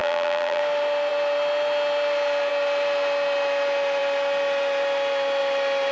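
A football commentator's long held goal cry, one unbroken "gooool" on a single note whose pitch sinks very slowly, over stadium crowd noise.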